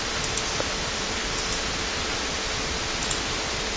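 A few faint, scattered clicks of a computer keyboard being typed on, over a steady background hiss with a faint hum.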